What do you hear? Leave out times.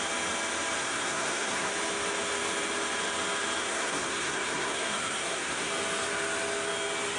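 Makita router spinning in a CNC machine as it cuts grid lines into an MDF spoil board, with a dust-collection vacuum running alongside.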